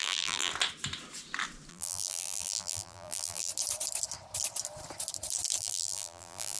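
Aerosol rattle can of tan spray paint spraying in many short, irregular bursts of hiss from about one and a half seconds in. A brief loud clatter comes at the very start.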